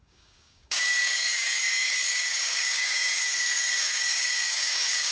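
Electric grinder starting about half a second in and grinding steadily on the steel edge of a cup-style oil filter wrench, thinning it so it will fit between the filter and the exhaust pipes. It is a steady high grinding sound with no change in pitch.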